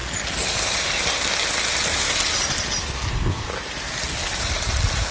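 Paella of rice and crayfish sizzling and bubbling steadily in a wide pan over a gas flame, the rice almost cooked.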